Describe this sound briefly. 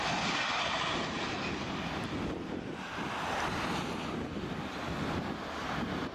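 Liebherr scrap-handling machines working a scrap metal pile: diesel engines running.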